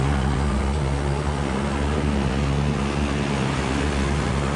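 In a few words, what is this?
truck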